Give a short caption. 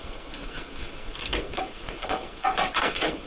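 A base gasket being worked up and off the cylinder studs of a Honda CB750 engine: light clicks and rustling.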